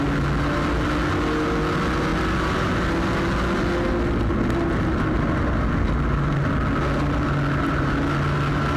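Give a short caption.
Front-wheel-drive sport compact race car's engine heard from inside its own cockpit at racing speed. The engine note rises and falls as the car accelerates and lifts off, over steady wind and road noise.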